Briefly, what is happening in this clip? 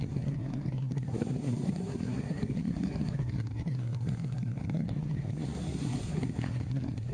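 Underwater sound on a scuba dive: a steady low rumble.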